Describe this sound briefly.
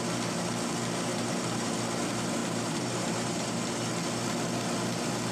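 Bandsaw running steadily with a constant motor hum, its narrow blade cutting notches into a thin template piece fed by hand.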